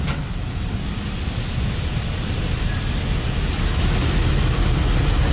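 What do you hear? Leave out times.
VL11.8 multi-section DC electric locomotive running slowly along the track: a steady mechanical rumble of motors and wheels on rails that grows louder as it comes closer.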